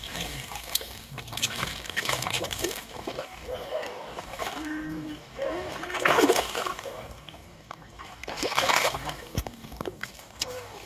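Fish splashing and churning at the water's surface of a pond, in repeated bursts of splashing, loudest about five and a half and eight and a half seconds in.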